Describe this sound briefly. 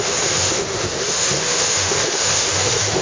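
Strong wind buffeting the microphone over the rush and slap of choppy water, with a low drone underneath.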